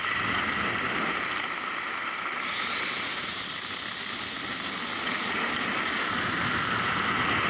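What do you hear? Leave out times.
Steady wind rushing over the camera's microphone during a descent under an open parachute canopy, swelling and easing slightly.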